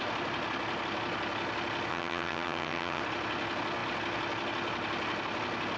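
Cummins L10 inline-six diesel idling steadily, heard up close in the engine bay. It keeps running with the fuel shutoff solenoid's manual override thumb screw backed out and the key on.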